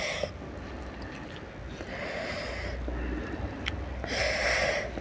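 Three short breaths through the nose, each under a second, while eating close to the microphone, with a faint click or two of fingers in the food.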